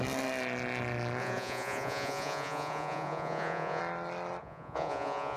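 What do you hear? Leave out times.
Yellow Volkswagen hatchback accelerating hard past at speed, its engine note climbing in pitch through the gears with two brief shifts.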